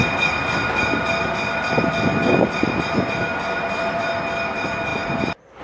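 Sperry Rail Service rail-inspection car running along the track: a steady high whine of several tones over a rumbling haze, with a few knocks from the wheels about halfway through. About five and a half seconds in, the sound cuts off abruptly and then fades back in as the car is heard again.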